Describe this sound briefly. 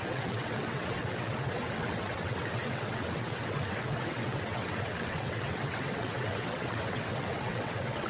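Shallow water running steadily down a narrow stone-walled channel, a faint, even rushing.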